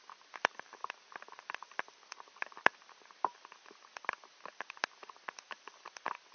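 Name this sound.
precipitation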